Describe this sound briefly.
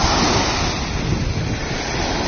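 Sea waves breaking and washing up the sand.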